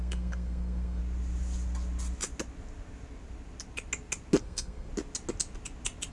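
A cat pushing into a bag, making a run of short, sharp, irregular crinkles and clicks that start about two and a half seconds in. A steady low hum cuts off just before they begin.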